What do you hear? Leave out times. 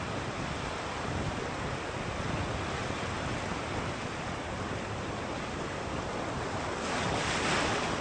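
Ocean surf: low waves breaking and shallow swash washing in and out, recorded at water level so the foamy water runs right past the microphone.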